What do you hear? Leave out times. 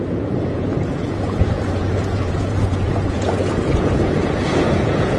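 Steady rushing noise of moving water at the shoreline.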